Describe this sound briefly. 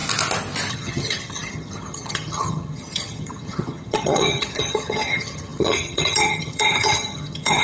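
Metal spoon clinking and scraping against a ceramic plate while eating, a long series of sharp clinks that come in quick runs.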